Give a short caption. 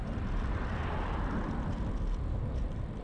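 Steady low rumble of wind and road noise on the microphone of a moving bicycle, with traffic sounds.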